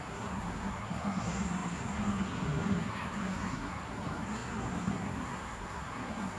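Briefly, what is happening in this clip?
Woodland outdoor ambience: small birds giving short, thin, very high-pitched calls, some falling in pitch, over a steady low background rumble.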